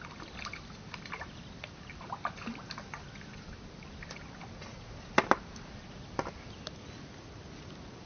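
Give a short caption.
Outdoor pond-side ambience.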